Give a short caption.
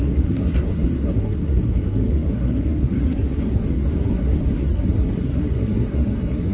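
Steady low rumble inside the cabin of a Boeing 737-800 taxiing: the engines at idle thrust, the air conditioning and the wheels rolling over the taxiway, with a couple of faint ticks.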